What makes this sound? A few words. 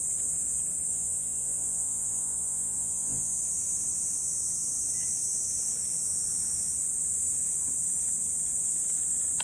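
insects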